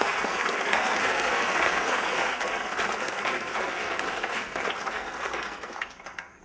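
Audience applauding: a dense patter of many hands clapping that dies away about five and a half seconds in.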